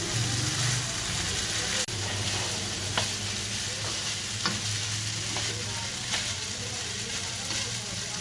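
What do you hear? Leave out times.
Chow mein noodles and vegetables sizzling in a hot frying pan as they are tossed with wooden chopsticks. A steady hiss.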